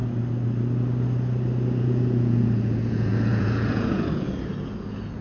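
A motor vehicle's engine hum, steady at first, swelling with a rush of noise about three and a half seconds in and then fading away.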